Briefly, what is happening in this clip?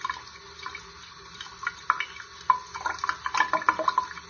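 Thin stream of tap water running into a sink and over a hand and a wet bird. Bursts of splashing and trickling come and go.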